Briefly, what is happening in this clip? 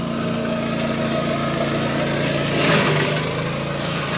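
MC328 walk-behind two-wheel tractor with a BladeRunner 60 front mower running steadily under load while it cuts through dense weeds and vines.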